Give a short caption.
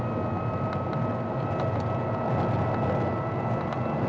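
Honda Civic engine and road noise heard from inside the cabin as the car accelerates.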